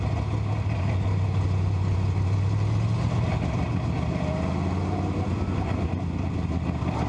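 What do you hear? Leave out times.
Dirt modified race car's engine heard from inside the cockpit during a race, running loud and steady, its pitch dipping and rising a little now and then.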